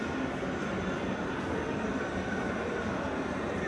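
Steady background din of a large exhibition hall: a continuous rumbling wash of crowd noise and ventilation, with no single event standing out.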